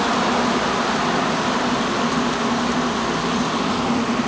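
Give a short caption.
Steady roar of commercial gas wok burners at full flame.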